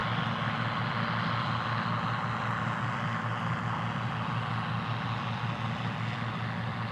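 Deutz-Allis Gleaner L3 combine running steadily while harvesting wheat: an even engine hum under a broad rushing noise.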